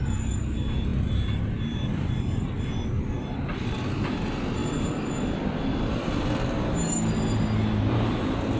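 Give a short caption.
Traffic on a city street: car engines and a bus's engine running close by in a steady low rumble.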